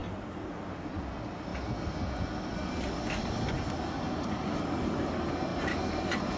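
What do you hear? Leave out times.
Bombardier Flexity 2 tram running past close by, its rumble building as it approaches. A faint high steady whine sits over it.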